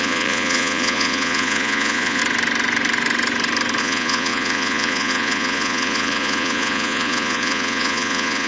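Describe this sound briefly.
A steady, unchanging mechanical drone with a few fixed tones, like a machine running.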